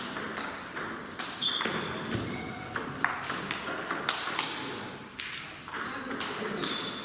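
Table tennis ball knocking back and forth between paddles and table in a rally: quick, irregular sharp clicks, some with a short ring, with voices in the background.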